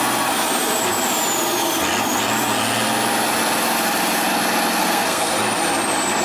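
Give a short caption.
Tatra 815 6x6 trial truck's diesel engine revving hard again and again as its wheels spin in deep mud, while a high whistle climbs and falls with each rev.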